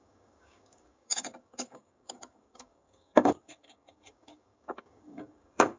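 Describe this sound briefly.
Clicks, clinks and knocks of metal parts and an abrasive grinding wheel being handled as a bench grinder is taken apart.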